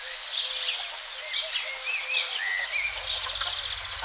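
Hens clucking quietly in a steady string of low notes, with wild songbirds chirping over them and a fast, high buzzy trill about three seconds in.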